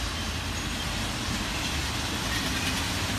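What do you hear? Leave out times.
A freight train of autorack cars rolling past at speed: a loud, steady rumble of steel wheels on the rails and the car bodies, with a few faint clicks.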